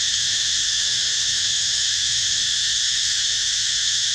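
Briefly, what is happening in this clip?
Steady, unbroken high-pitched drone of an insect chorus.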